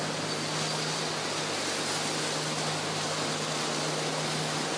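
Steady, even rushing background noise with a faint low hum underneath, holding level throughout without swells or breaks.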